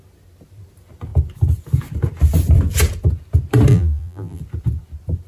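A kitten's paws thumping and scuffling on wood-look flooring as it pounces and leaps after a wand toy. A few sharper thuds come about halfway through.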